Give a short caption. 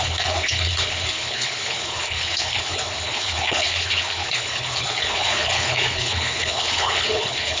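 Chana dal masala vadas deep-frying in hot oil in a kadai.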